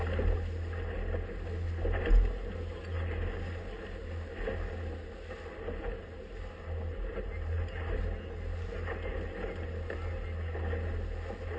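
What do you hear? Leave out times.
An inflatable motorboat running through choppy water.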